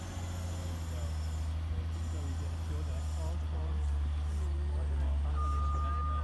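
Caterpillar wheel loader's diesel engine running steadily as it tips sand from its bucket. Its reversing alarm starts about five and a half seconds in, sounding two long beeps, and the engine gets louder just after the first beep.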